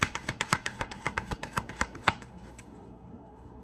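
A tarot deck being shuffled by hand: a rapid run of crisp card-on-card slaps that stops a little over two seconds in, leaving only a few faint ticks.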